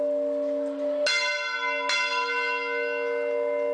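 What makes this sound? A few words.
church bell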